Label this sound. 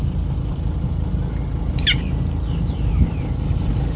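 animal call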